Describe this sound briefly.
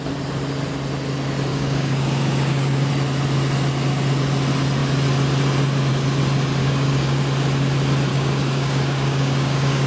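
Robinson R44 Clipper II helicopter in flight, heard from inside the cabin: a steady, loud drone of rotor and six-cylinder Lycoming piston engine, with a deep constant hum over a rushing noise.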